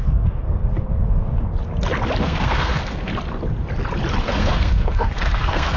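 Wind rumbling on the microphone out on a kayak. About one and a half seconds in, a louder, hissing rush joins it and carries on.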